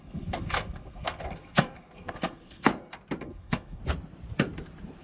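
Irregular sharp clicks and knocks from an ATR72-600 engine cowling panel being pressed and patted by hand, over a low steady rumble.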